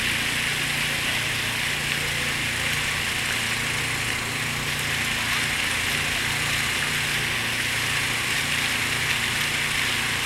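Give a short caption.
Large fountain's water jets splashing steadily into the basin as an even hiss, over a low steady hum.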